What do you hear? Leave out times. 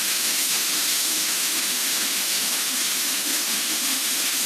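Small mountain waterfall splashing down over rocks.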